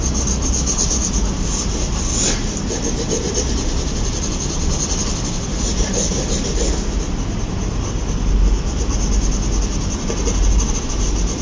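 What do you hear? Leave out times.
Pencil scratching on drawing paper in faint stretches of strokes.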